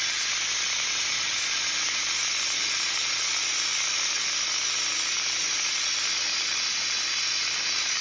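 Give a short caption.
Milling machine rough-cutting a pocket in a metal block with an end mill, under a steady hiss of spray from the coolant nozzle aimed at the cut.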